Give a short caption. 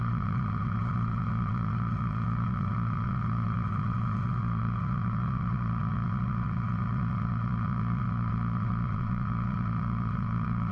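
Motorcycle engine holding a steady cruising speed, its drone mixed with wind and road noise, unchanging throughout.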